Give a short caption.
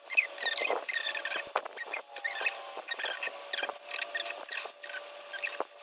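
Quick high squeaks and scrapes of a wooden stir stick working white epoxy resin in a plastic mixing cup. A faint steady hum from the electric cup turner's motor runs underneath.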